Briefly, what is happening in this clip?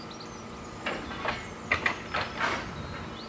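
LSWR S15 4-6-0 steam locomotive standing at rest, simmering with a steady hiss and low hum.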